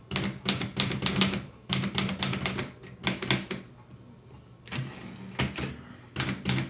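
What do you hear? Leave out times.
Red portable manual typewriter being typed on.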